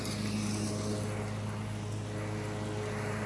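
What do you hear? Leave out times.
Cub Cadet zero-turn riding mower's engine running at a steady speed as the mower drives across the lawn.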